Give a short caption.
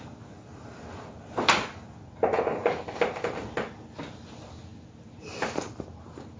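Rummaging and handling noises: irregular knocks, scrapes and fabric rustling as an olive-drab army jacket is pulled out and unfolded.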